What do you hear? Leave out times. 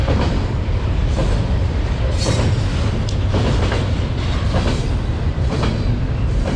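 Double-stack intermodal container train rolling past: a steady low rumble from the cars' wheels and trucks, with repeated clicks and clacks of the wheels on the rails.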